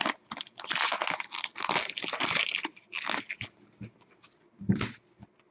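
Foil wrapper of a hockey trading-card pack torn open and crinkled by hand for about three seconds. Then come sparser clicks and rustles as the cards are slid out and handled.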